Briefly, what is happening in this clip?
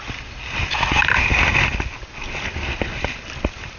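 Wind buffeting the microphone, with scattered clicks and knocks of rod and reel handling while a hooked fish is fought to the boat.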